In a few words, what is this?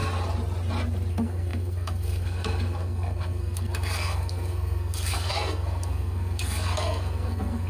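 stirring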